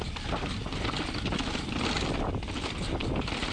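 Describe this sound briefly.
Wind rush on a bike-mounted camera microphone with the rattle and knocking of a downhill mountain bike at speed over a rough dirt trail: tyres on dirt and the bike jarring over bumps.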